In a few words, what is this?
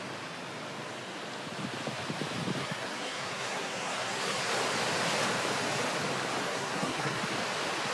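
ocean waves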